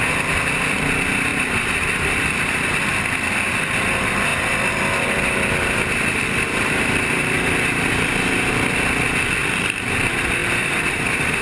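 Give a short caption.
Engines of a pack of sport motorcycles running at highway speed.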